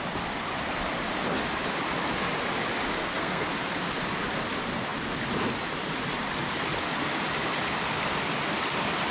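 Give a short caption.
Rushing water of a small rocky mountain stream, a steady hiss.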